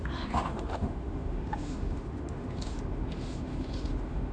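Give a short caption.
Shih Tzu dogs crunching and chewing carrot sticks.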